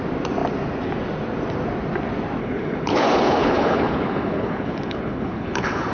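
A single loud stamp on the marble floor by a ceremonial honor guard about three seconds in, ringing on with a long echo through the stone hall. Lighter clicks of the guard's boot heels on the stone come before and after it.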